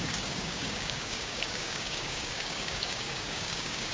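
Soft, steady rain ambience: an even patter with scattered faint drop ticks.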